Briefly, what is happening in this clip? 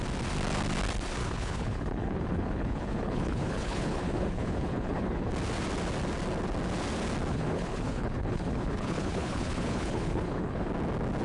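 Loud, constant rushing wind noise on an FPV model plane's onboard microphone in flight, with the faint steady hum of its electric motor and propeller underneath.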